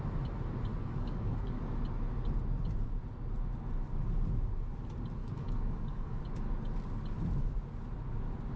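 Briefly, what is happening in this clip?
Interior cabin noise of a 2023 Opel Corsa-e electric hatchback cruising at motorway speed, around 105–124 km/h: a steady low road and tyre rumble with wind noise and no combustion engine note.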